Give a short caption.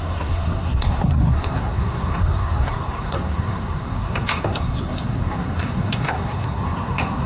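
Scattered sharp metallic clicks and clinks as the smokebox door fastening of a Maxitrak Alice miniature steam locomotive is worked loose and the door is swung open.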